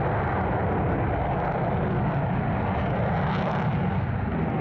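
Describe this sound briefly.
Belgian Air Force F-16 Fighting Falcon's single jet engine running loudly through display manoeuvres overhead.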